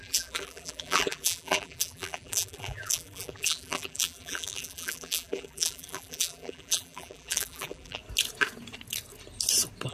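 Slate pencil being chewed: a string of sharp crunches at an irregular pace, about two a second.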